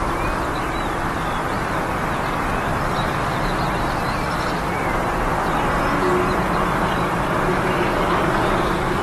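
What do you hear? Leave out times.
Small birds chirping now and then over a faint, steady rumble and hiss of open air.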